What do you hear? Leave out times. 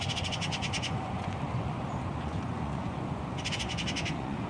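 Eurasian magpie chattering.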